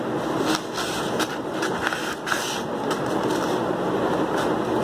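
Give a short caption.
Craft paper being folded and creased by hand on a table: a steady rustling and rubbing of the sheet under the palms, with occasional sharper crinkles and taps.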